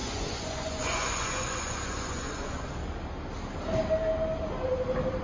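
New York City subway train running through the station, its steady rumble overlaid by several squealing tones that come and go, one dropping to a lower pitch near the end.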